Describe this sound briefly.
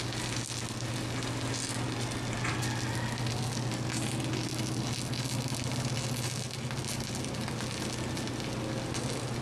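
Wood and foil-lined drink cartons burning in a steel fire pit: steady crackling with frequent sharp pops and snaps. A steady low hum runs underneath.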